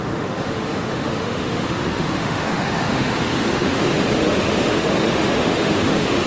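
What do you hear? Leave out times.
Fast water rushing out below a dam, churning into white water.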